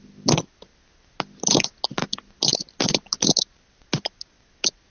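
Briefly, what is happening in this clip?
Irregular clicks, taps and scrapes from someone working a computer's mouse and keyboard close to the microphone.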